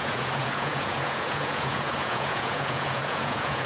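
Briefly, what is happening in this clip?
Small creek pouring through a narrow rock channel into a pool: a steady, even rush of water.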